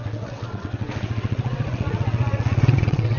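A low, rapidly throbbing engine running close by, swelling to its loudest about three seconds in, under the chatter of a strolling crowd.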